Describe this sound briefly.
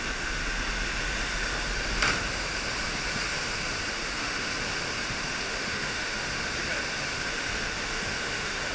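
Waterfall rushing steadily into a plunge pool below, an even hiss of falling water.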